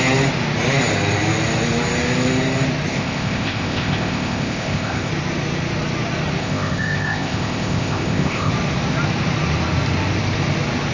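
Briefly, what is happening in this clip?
Street traffic: cars and motorcycles passing with their engines running, in a steady mix of engine and road noise.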